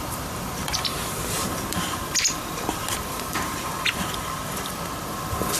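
White wagtail giving a short, high two-note call about two seconds in, with a few faint ticks scattered through a quiet, steady background.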